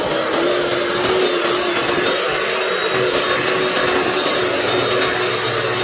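Electric hand mixer running steadily, its beaters whipping a thick batter in a stainless steel bowl, with a steady motor whine.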